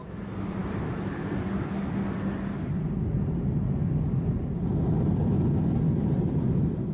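Jet aircraft engine noise: a loud rushing rumble that builds over several seconds and cuts off suddenly near the end.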